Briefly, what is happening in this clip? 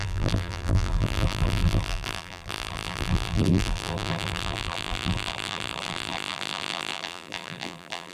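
Airsoft guns firing on full auto.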